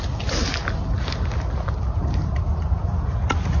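Hand pruners snipping a small peach-tree twig once with a sharp click about three and a half seconds in, after faint rustling of twigs, over a low steady rumble.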